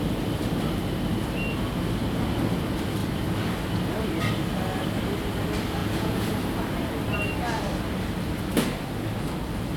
Waitrose, Bressenden Place, London - Wandering around Waitrose.
I walked around the store to pick up a variety of sounds. Recorded on a Zoom H2n.